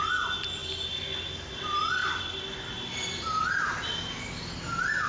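A bird calling four times, about every second and a half, each call a short note that rises, holds and drops, pitched a little higher each time.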